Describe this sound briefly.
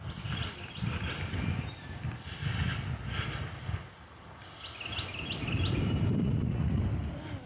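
Wind buffeting the microphone.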